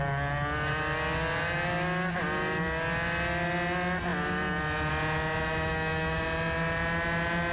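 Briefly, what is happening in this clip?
Two-stroke superkart engine at racing speed, heard from on board.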